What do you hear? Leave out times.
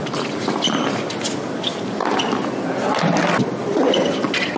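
Tennis ball struck by rackets in rallies on a hard court.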